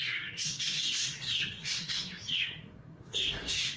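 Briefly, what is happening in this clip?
A flock of budgerigars chirping, chattering and squawking in quick bursts, with a few short lulls.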